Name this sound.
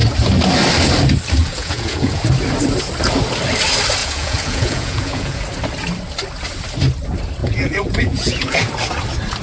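boat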